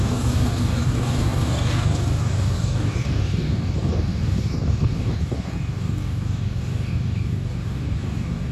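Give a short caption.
Freight train passing.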